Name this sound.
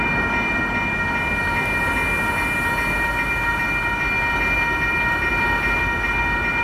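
crossing bell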